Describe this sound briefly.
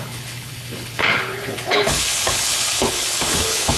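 Diced onion frying in a pan, sizzling, while a wooden spatula stirs it and knocks against the pan.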